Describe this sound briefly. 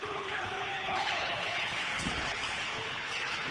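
Ice hockey game sound: sharp clacks of sticks and puck, with voices talking over the play.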